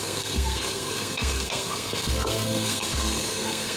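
Wooden spoon stirring minced meat and vegetables sizzling in a stainless-steel pot on the stove, with a few sharp knocks of the spoon against the pot.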